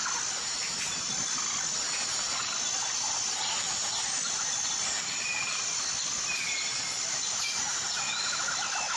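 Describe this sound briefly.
Woodland birdsong: several birds give short repeated chirps and trilled phrases, over a steady, evenly pulsing chirr of insects.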